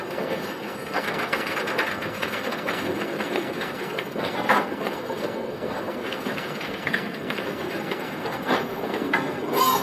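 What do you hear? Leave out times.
Loaded coal gondola wagons of a freight train rolling past over the rails, with the wheels clacking and knocking at the rail joints.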